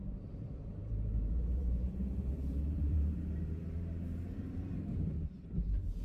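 VW Crafter van's diesel engine and road rumble heard inside the cab while driving. The engine note rises for a couple of seconds, then dips briefly about five seconds in.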